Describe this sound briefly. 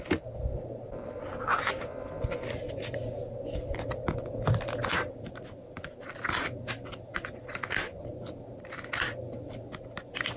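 Sticky slime strips being peeled out of the cells of a plastic mould tray.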